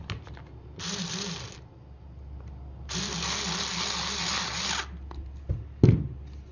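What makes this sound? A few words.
electric screwdriver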